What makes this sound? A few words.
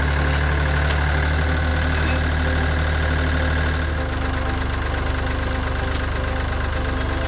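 excavator engine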